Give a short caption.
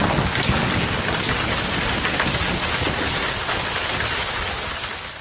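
Heavy rain and thunder.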